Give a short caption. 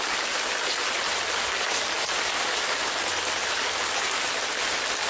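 Steady hiss of heavy rain.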